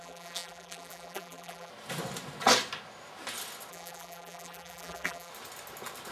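A bicycle being pulled off a garage rack and wheeled across a concrete floor: light clicks and rattles of the frame, with one louder clunk nearly two and a half seconds in as it comes down.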